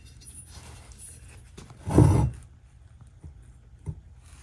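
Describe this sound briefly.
Metal VW air-cooled engine parts being handled and set down on a workbench: irregular clinks, knocks and scrapes in about half a dozen separate bursts.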